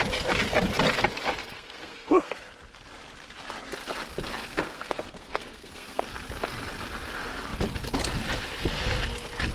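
Mountain bike ridden over a rocky trail: tyres crunching and the bike rattling and clicking over rocks and bumps, with low rumble behind. One short, sharp, loud sound stands out about two and a half seconds in.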